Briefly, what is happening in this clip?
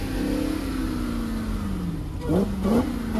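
Supercharged Hemi V8 muscle car engine being revved: one rev that sweeps up and slowly falls away.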